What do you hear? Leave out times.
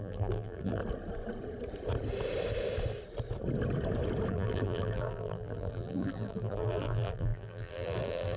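Scuba diver breathing through a regulator underwater.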